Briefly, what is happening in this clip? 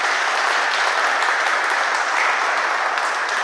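Audience applauding steadily, a dense patter of many hands clapping in a hall.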